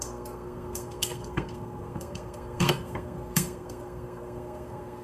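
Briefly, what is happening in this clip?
Metal parts of an AR-15 bolt carrier group clicking and clinking as they are handled and fitted together.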